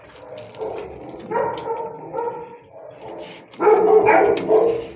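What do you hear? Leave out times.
Dog barking in short bursts.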